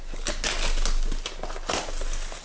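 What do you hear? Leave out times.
Foil wrappers of Panini Prizm football card packs crinkling and tearing as they are handled and opened.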